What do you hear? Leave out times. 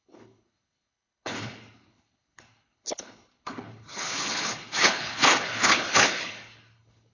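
Cordless DeWalt power driver with a socket running in several short bursts, tightening the thread-locked bolts on a go-kart's rear sprocket hub.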